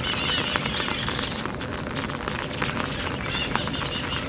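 Steady high-pitched insect drone, with light rain pattering in scattered faint ticks and a few short bird chirps a little past the middle.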